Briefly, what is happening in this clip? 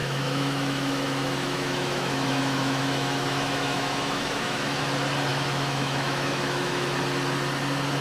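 Vintage Hoover Caddy upright vacuum cleaner running steadily on carpet: a constant low motor hum over the rush of air, the hum dipping slightly now and then.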